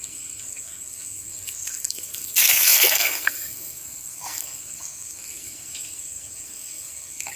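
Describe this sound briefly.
Water trickling and lightly splashing as hands work in a shallow river, with small drips throughout.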